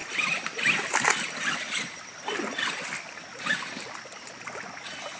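Shallow rocky creek trickling, with irregular splashes and knocks of steps moving through the water and over stones, busiest in the middle of the stretch.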